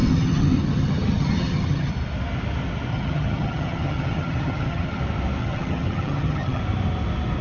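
Wind buffeting the microphone over the distant running of an electric suburban train on the junction tracks, with a faint whine that rises and falls through the second half.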